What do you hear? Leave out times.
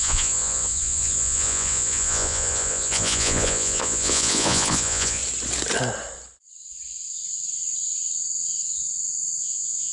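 Steady high-pitched drone of insects, crickets or cicadas.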